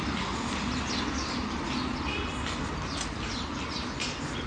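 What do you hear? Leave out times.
Many small birds chirping in short, quick calls over a steady low rumble of city traffic.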